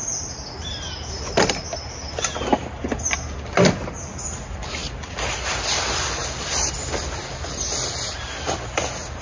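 Camping gear being packed on a wooden picnic table: two sharp knocks about one and a half and three and a half seconds in as things are set down, then a steady rustle of a jacket and clothes being stuffed into a backpack. Birds chirp faintly in the background.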